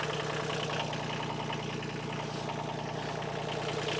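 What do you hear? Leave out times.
Engines idling steadily: the portable bandsaw mill's engine and a compact tractor.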